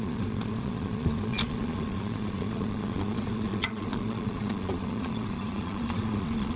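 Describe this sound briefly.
McNeilus rear-loader garbage truck running its packer cycle: the engine and hydraulics drive the blade as it crushes a mattress into the hopper.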